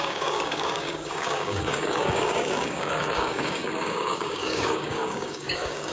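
Battery-powered TrackMaster toy engine running along plastic track, its small electric motor and gears whirring steadily, with an occasional click.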